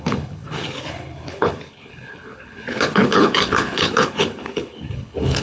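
Knife cutting moringa drumstick pods on a wooden chopping board: a few scattered clicks, then a quick run of cuts and taps about halfway through.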